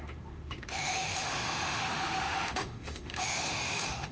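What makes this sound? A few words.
caulk gun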